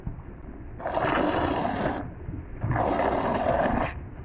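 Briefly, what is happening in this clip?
Hand milking a goat.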